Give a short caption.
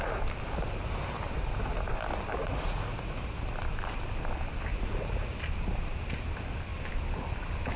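A spinning reel being cranked to retrieve a lure.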